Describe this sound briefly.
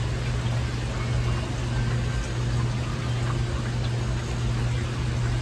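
Heavy rain falling steadily, an even hiss with a steady low hum underneath. No thunder.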